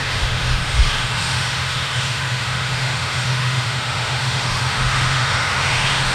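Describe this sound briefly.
ATR 72-500 turboprop's Pratt & Whitney PW127 engines and propellers running as the airliner taxis, a steady propeller drone.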